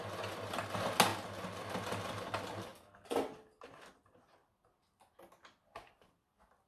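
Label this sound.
sewing machine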